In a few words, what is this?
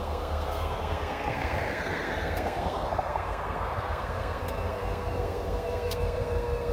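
diesel locomotive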